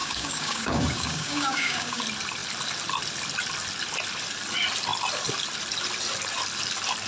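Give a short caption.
Water running and trickling from a garden hose onto brick paving while a wet puppy is lathered by hand.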